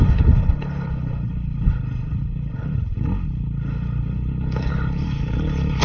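Off-road motorcycle engine idling, a low steady rumble. Near the end, a few sharp knocks and a rustle as the camera is handled and picked up.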